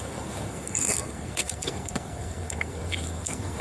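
Stainless steel garlic press being closed and squeezed over a glass bowl: a couple of short scrapes, then a handful of sharp metal clicks.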